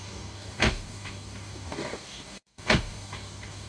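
Two sharp, loud knocks about two seconds apart over a steady low hum, with the sound cutting out completely for a moment just before the second knock.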